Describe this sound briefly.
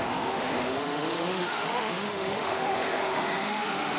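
Several small two-stroke petrol engines of 1:5-scale off-road RC buggies racing together, buzzing and revving up and down in overlapping high-pitched whines as the cars accelerate and slow for corners.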